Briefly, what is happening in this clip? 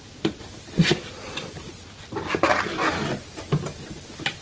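Cardboard gift box being opened by hand: scattered light knocks and clicks as the lid and flaps are pulled open.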